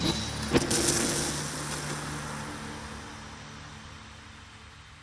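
The closing tail of a phonk track: a steady low drone left after the beat stops, with a sharp click about half a second in, fading out slowly over the whole stretch.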